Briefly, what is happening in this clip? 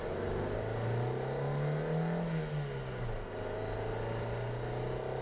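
Car engine accelerating through the gears, heard from inside the cabin.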